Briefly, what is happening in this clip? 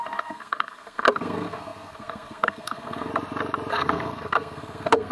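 Dirt bike engine running while riding a muddy forest trail, with knocks and rattles of the bike over rough ground.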